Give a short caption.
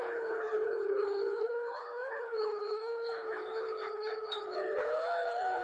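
Several captive wolves howling together, many voices overlapping in long, wavering tones. This is the group howl the pack raises when one of its members is led out of the enclosure for a walk.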